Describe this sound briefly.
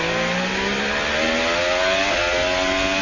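Onboard sound of a 2015 Lotus E23 Formula One car's Mercedes 1.6-litre turbocharged V6 hybrid engine at race speed. The revs climb and fall again and again as it brakes into corners and accelerates out.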